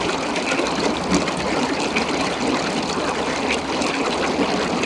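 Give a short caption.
Running water trickling steadily, a continuous even rush.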